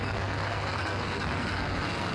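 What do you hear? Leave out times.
Emergency vehicle sirens over a loud, steady rushing noise.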